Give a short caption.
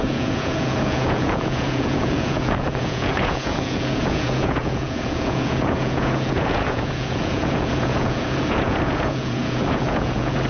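Motorboat engine running at a steady speed, with wind buffeting the microphone and water spray hissing and splashing past the boat.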